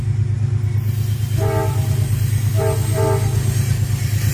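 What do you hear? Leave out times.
Metro-North GE Genesis diesel locomotive's multi-chime air horn sounding a series of blasts, long ones and a few short ones.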